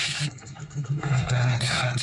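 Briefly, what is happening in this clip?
Electric arc welding on steel formwork supports.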